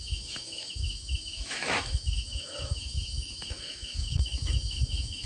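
Insects chirping outdoors in a steady, finely pulsing high trill, over low rumbling bumps, with one brief scraping noise about one and a half seconds in.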